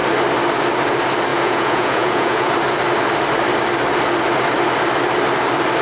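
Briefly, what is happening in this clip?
Haier ESAQ406T window air conditioner's blower fan running with the compressor off, blowing air through the indoor coil to melt its frost. A steady rush of air with a low hum.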